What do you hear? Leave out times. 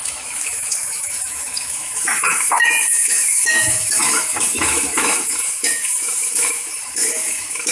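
Chopped onions sizzling in hot ghee in a metal kadai while a steel ladle stirs them, scraping and clinking against the pan.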